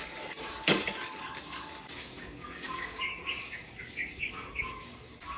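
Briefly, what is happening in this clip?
A sliding glass door is pulled along its track.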